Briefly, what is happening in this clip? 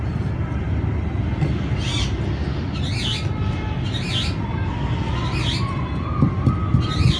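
Garden trowel scooping dry soil from a plastic tub and tipping it into a split-bamboo planter.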